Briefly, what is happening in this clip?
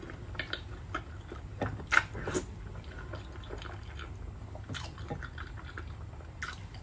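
Close-up mouth sounds of a person biting and chewing saucy, chili-coated meat: soft wet smacks and clicks.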